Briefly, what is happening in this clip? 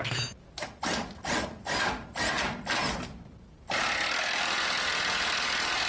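Metal clunks and knocks as a new trailer air spring is shoved into its mounts, some with a short metallic ring.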